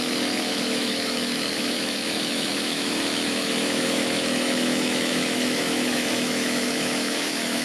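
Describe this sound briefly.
Garden tractor engines running hard while pulling a weight-transfer sled.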